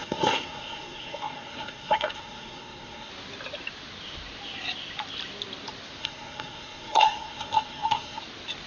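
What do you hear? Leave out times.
A small metal kettle dipped and filled in a shallow rocky stream, water pouring and dripping off it, with footsteps on wet stones and a few sharp knocks. The stream trickles faintly underneath.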